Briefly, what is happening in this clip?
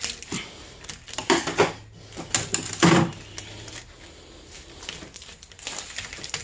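Hammer driving a steel punch against the laminated iron core of a small transformer held in a bench vise: a series of irregular, sharp metal taps.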